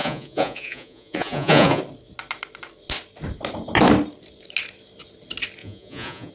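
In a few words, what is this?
whisk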